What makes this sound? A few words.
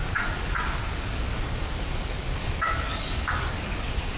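turkey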